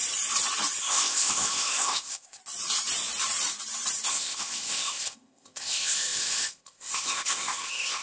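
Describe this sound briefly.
Red cordless drill with a paddle mixer stirring mortar in a plastic bucket.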